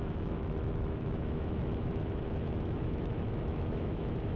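Yamaha R15 motorcycle's 155 cc single-cylinder engine held at high, steady revs at top speed, with heavy wind rush on the microphone.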